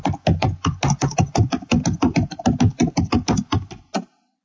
tecleo - keyboard
keyboard teclas tecleo
teclas, keyboard, tecleo